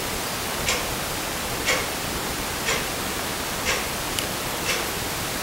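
A clock ticking faintly and evenly, once a second, over quiet room tone.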